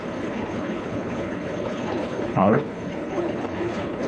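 Steady rushing background noise in a room, with one brief vocal sound, a single word or murmur, about two and a half seconds in.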